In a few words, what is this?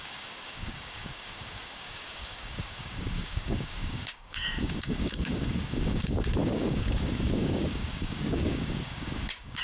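rifle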